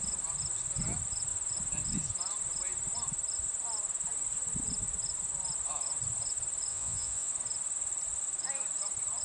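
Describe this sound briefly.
An outdoor insect chorus: a steady, high-pitched trill from many insects.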